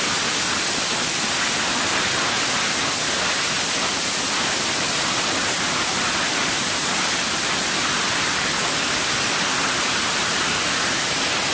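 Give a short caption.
F/A-18's twin jet engines running at full power as a steady, loud rushing noise, held while the jet waits on the catapult for launch.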